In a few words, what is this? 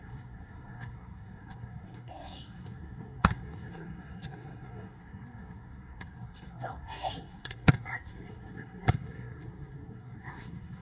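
basketball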